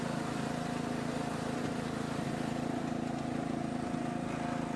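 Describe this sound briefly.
A small engine running at a steady speed, a constant drone, heard from a ride-on miniature railway train as it travels along the track.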